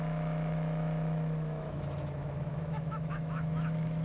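A 1970 Dodge Challenger's V8 engine runs hard at speed in a steady low drone. In the second half a woman yells and whoops over it.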